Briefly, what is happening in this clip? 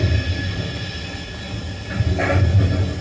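O gauge model train running on the track: a steady low rumble of wheels and motor.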